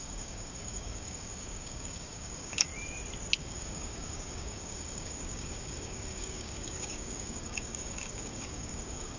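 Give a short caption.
Insects droning steadily at a high pitch outdoors, with a few faint short chirps. Scattered clicks and knocks from handling the multimeter leads and alligator clips come through it.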